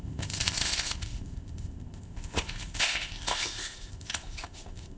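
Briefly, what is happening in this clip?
Electric automatic toy pellet gun firing.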